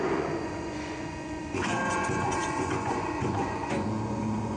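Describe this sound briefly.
Automatic wire ring making machine running through its forming cycle.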